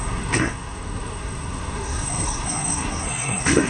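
Steady low rumble of a bus engine and road noise heard from inside the bus as it moves in traffic, with a short sound about half a second in and another just before the end, and a faint high whine for about a second and a half in the second half.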